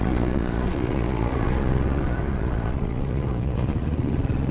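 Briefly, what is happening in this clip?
A motor vehicle's engine running steadily.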